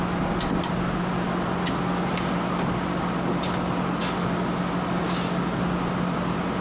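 Steady mechanical hum with a constant droning tone, like an idling vehicle engine. Scattered light clicks and scrapes come from hands fastening a thin LED strip and wire overhead.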